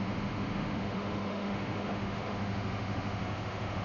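Engine of a parked emergency vehicle idling, a steady low hum that does not change.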